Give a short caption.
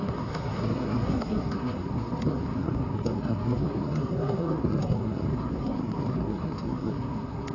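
Wind buffeting the microphone and road rumble from a bicycle rolling along asphalt, picked up by a handlebar-mounted camera: a loud, steady, mostly low-pitched rush.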